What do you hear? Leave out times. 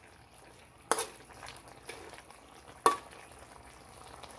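A metal spatula scraping and knocking against a wok as pieces of pork in sauce are stirred.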